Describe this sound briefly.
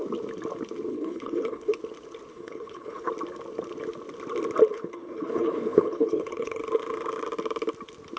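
Muffled water noise heard underwater: sloshing and gurgling that swells and fades unevenly, with scattered sharp clicks.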